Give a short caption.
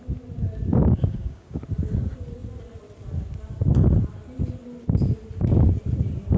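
A diesel shunting locomotive moving a rake of passenger cars slowly past.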